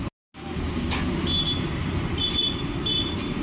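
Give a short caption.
Ghughra deep-frying in a wide iron kadai of hot oil: a steady sizzle over a low street-traffic rumble.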